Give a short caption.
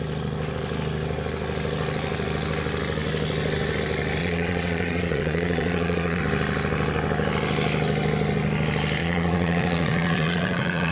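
Wooden fishing boat's diesel engine running steadily at speed, a deep even drone.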